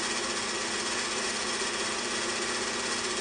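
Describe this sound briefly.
Home-movie film projector running: a steady whir with a fast, even clatter.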